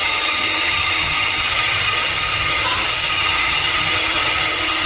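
Electric hand mixer running steadily at one speed, beating cupcake batter in a stainless steel pot.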